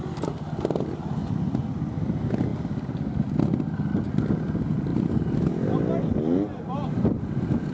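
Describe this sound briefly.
Trials motorcycle engine blipped and revved in short bursts, rising and falling in pitch between lower running, as the bike is worked over rocks and concrete blocks.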